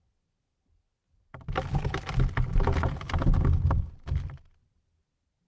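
Dirt falling onto a coffin lid: a burst of pattering grains and dull thuds lasting about three seconds, starting about a second in, loudest in the middle and trailing off.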